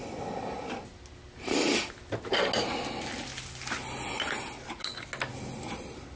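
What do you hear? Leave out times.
Craftsman 109 bench lathe taking a light finishing cut on a steel drill rod: irregular metallic scraping, ticking and clinking as long spiral chips curl off the work and fall, over the faint hum of the lathe running.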